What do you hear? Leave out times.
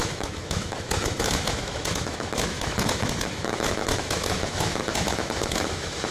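Fireworks set off a few metres away: an unbroken, dense volley of cracks and bangs from ground-level fountains and barrages.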